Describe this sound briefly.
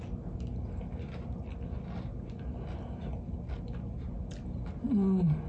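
Close-miked chewing and crunching of crispy fried catfish, with scattered small clicks and mouth smacks.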